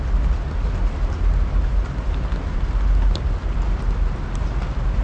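Steady rain falling on a wet tabletop and garden plants, with a few sharper single drop hits and a low rumble underneath.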